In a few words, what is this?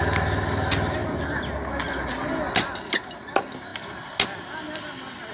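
vehicle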